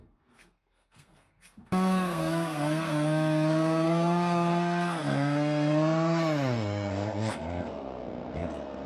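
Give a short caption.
Chainsaw cutting into a wooden beam, its revs rising and falling several times before it cuts off suddenly.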